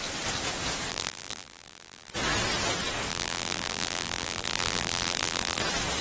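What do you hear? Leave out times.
Random orbital sander running steadily on an epoxy-and-wood table top, a faint, even, hissy whir.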